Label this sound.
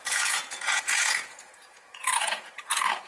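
scissors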